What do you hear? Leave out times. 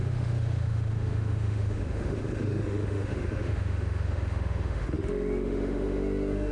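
Motorcycle engine heard from the rider's seat while riding on a wet road, its note rising and falling with the throttle.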